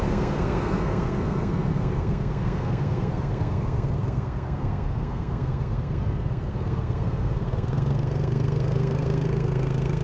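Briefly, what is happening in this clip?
Steady engine hum and road and wind rush from a vehicle moving along a city street.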